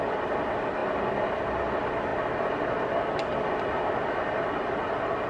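Steady running noise of belt-driven line-shaft shop machinery powered by a steam engine. A faint tick comes about halfway through, and a sharp metallic clink right at the end.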